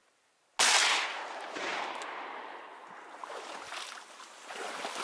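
A single shotgun shot about half a second in, fading out over roughly a second, followed by rustling and handling noise as the shooter moves in the grass.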